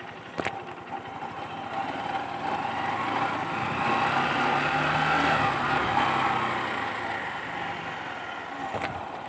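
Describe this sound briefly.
A motorcycle engine running with an even low beat.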